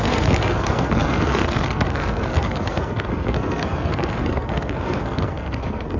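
Wind buffeting the microphone: a loud, steady rumbling roar with constant small gusts and crackles.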